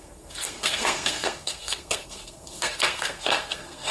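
Tarot cards being handled: a run of short, crisp card snaps and rustles, starting about half a second in and coming irregularly, three or four a second.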